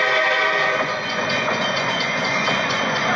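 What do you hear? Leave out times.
Nathan K5LA five-chime air horn on an Amtrak F40PH diesel locomotive sounding three long blasts.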